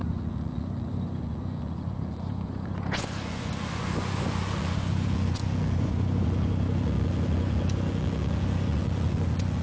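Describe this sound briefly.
Single-turbo Toyota Supra MK4's straight-six engine idling steadily.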